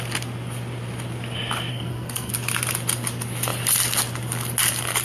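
Foil wrapper of a Panini Chronicles basketball card pack crinkling and tearing as it is ripped open by hand. The sharp crackles start a little over two seconds in and are loudest about four and five seconds in, over a steady low hum.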